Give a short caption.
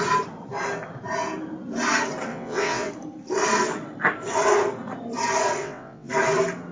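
Milk squirting from a cow's teats into a bucket during hand milking.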